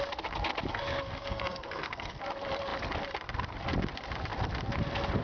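Mountain bike tyres crunching over loose rock and gravel on a steep descent, with dense rattling knocks from the bike and low bumping rumble throughout.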